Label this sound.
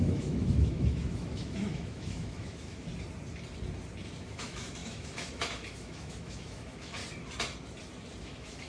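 thunderstorm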